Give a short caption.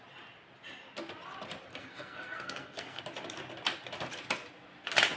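Irregular plastic and metal clicks and knocks as the fuser unit of an HP LaserJet P1102 laser printer is worked back into the printer's chassis by hand.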